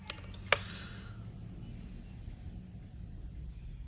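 Small metal airbrush parts being handled: a couple of faint clicks and then one sharper click within the first second, over a low steady hum.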